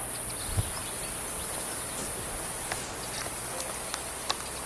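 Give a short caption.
Outdoor ambience: a steady high hiss over a low rumble, with a few faint scattered ticks and clicks.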